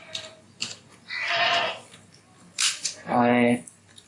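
A few scattered computer keyboard clicks, a short breathy hiss in the middle, and a brief held voice sound near the end, which is the loudest thing here.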